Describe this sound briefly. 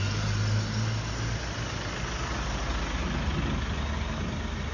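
Motor vehicle engines running on a street.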